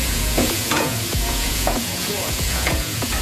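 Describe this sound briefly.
Chopped onions sizzling in hot oil in a nonstick pot, stirred with a spatula that scrapes and knocks against the pan at irregular moments.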